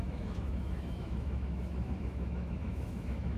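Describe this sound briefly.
Steady low rumble and wheel-on-rail noise heard from inside an executive-class passenger coach of a train running at speed.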